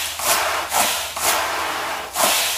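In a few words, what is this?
breathing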